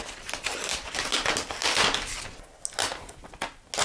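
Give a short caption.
Thin clear plastic protective film being peeled off a laptop's metal underside and crinkled in the hands.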